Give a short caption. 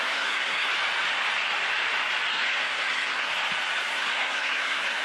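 Motorised Trackmaster toy trains, Thomas and Luke, running on plastic track with a steady motor whir and a faint high whine.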